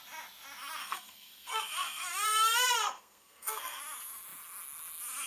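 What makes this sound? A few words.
baby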